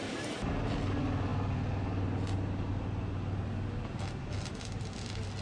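Arc welding on a steel frame: a steady low electrical hum from the welding machine, with a few short crackles from the arc. The hum starts abruptly about a second in.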